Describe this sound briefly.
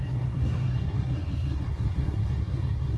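Diesel engines of a mini excavator and skid steer running steadily.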